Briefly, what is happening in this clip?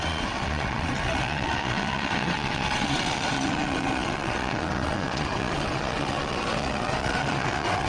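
Self-loading concrete mixer truck's engine running and revving up and down as it works.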